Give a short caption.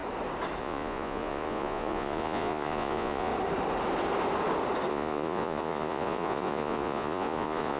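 R62A subway train of the 7 express accelerating out of the station past the platform.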